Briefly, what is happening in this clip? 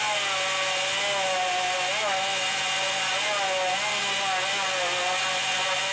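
Dual-action (DA) sander running continuously with its pad scuffing the paint of a car hood: a steady whine whose pitch wavers slightly as the pad is pressed and moved across the panel.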